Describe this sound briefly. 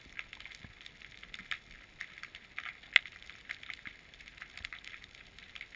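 Underwater ambient sound picked up through an action camera's housing: a steady faint crackle of many small clicks.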